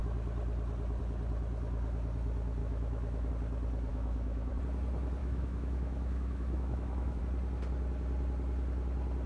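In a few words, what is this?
boat engine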